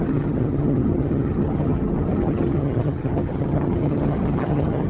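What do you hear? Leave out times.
Wind rushing over the microphone of a camera riding on a moving motorcycle, a loud, even rumble that covers the bike's own sound.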